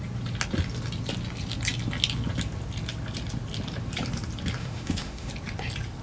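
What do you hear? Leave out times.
Long-haired Chihuahua panting softly while begging for a treat, in two bouts of breathy hiss. Faint scattered clicks run throughout.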